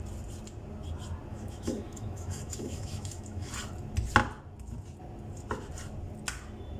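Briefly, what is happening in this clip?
Large kitchen knife slicing raw chicken breast on a wooden cutting board, with a scatter of short knocks and clicks as the blade meets the board.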